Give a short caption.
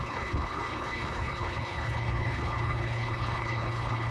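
A motor running steadily: a constant low hum with a steady faint higher whine that does not change in pitch.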